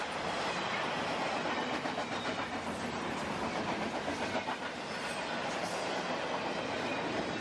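Double-stack container train passing close by: the steady rumble and rattle of steel wheels on rail, with a clickety-clack of wheels clicking over the track.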